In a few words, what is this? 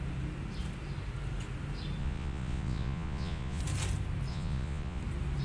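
birds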